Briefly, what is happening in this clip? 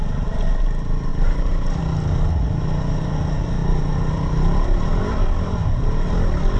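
Yamaha WR250R dual-sport motorcycle's single-cylinder four-stroke engine running steadily while riding, with wind and ride noise.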